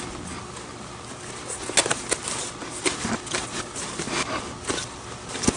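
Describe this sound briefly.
Leather lace being threaded and pulled through the lacing holes of a youth Mizuno Global Elite baseball glove, with irregular short rasps and clicks of leather being handled and worked with a metal tool.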